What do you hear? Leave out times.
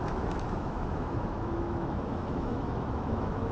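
Steady rumble and wind noise of an electric scooter riding on city streets.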